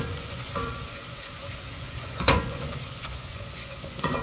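Onion, green chilli and spices frying in a stainless steel pot, sizzling steadily while a wooden spoon stirs them: the spices being cooked briefly before the tomato goes in. A sharp knock of the spoon against the pot comes about halfway through, and a few more clicks come near the end.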